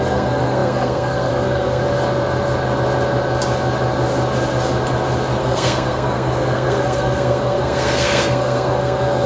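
Steady mechanical hum of the paint booth's ventilation, with two short hisses of an air spray gun about five and a half and seven and a half seconds in.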